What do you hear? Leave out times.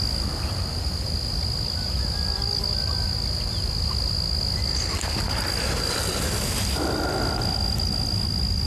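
A steady high-pitched insect drone over a low outdoor rumble.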